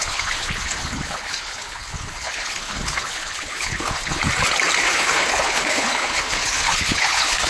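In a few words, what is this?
sea waves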